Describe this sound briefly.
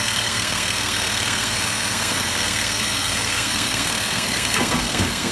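Komatsu PC350 excavator's turbocharged six-cylinder diesel (SAA6D114E-3) running steadily under work.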